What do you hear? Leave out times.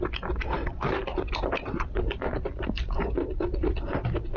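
Close-miked eating: chewing with small crunches and wet mouth clicks, in a dense, unbroken run, mixed with the scrape of fingers picking food off a plastic tray.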